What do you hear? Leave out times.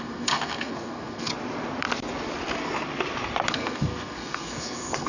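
Scattered plastic clicks and small knocks from hands handling a portable CD radio's opened plastic cabinet and wiring, over a steady low hiss.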